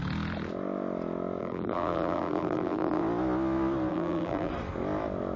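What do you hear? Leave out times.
Yamaha WR450F's single-cylinder four-stroke engine revving hard under load on a steep dirt hill climb.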